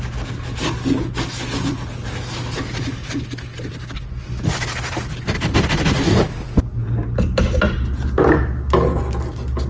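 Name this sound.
aerosol spray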